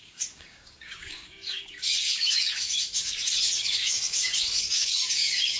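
A colony of budgerigars chattering together, a dense high twittering that grows loud about two seconds in and carries on without a break.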